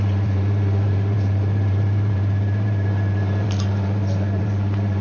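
Steady low hum with a faint high-pitched whine above it, and a single short click about three and a half seconds in.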